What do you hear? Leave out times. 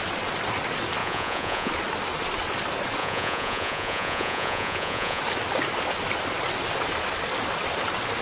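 Shallow, fast river rushing over stones: a steady, even rush of water that does not change.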